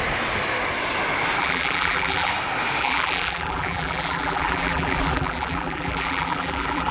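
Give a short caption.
Turbine-powered scale model Bell 206B3 JetRanger helicopters in flight, their Jakadofsky model turbine engines giving a steady whine with rotor noise and a thin high tone above it.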